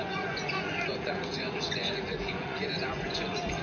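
Basketball game broadcast playing at low level: a ball bouncing on a hardwood court, with a commentator's voice faintly under it.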